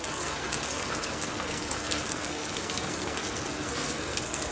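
Soybean and chana dal kebab shallow-frying in hot oil in a non-stick pan: a steady sizzle with fine crackles.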